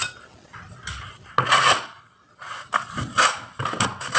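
Metal putty knives scraping and spreading white patching compound on a smooth wall, in a series of short rasping strokes, the longest a little before halfway through.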